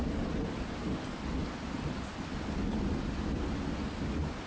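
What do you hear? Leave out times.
Steady rain hiss.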